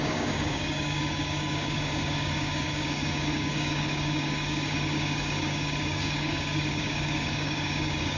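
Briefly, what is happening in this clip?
CR919 common rail injector test bench running a six-injector test: a steady machine hum and whine from the bench's drive motor and high-pressure pump, with several steady tones.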